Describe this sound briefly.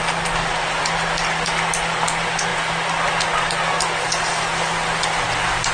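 Eating by hand from a steel plate: small, irregular clicks and smacks as fingers mix rice on the plate and food is chewed, over a steady low hum.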